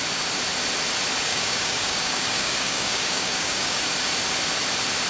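Steady hiss of cockpit intercom audio in a Beechcraft A36 Bonanza on approach, with a faint high whine running under it.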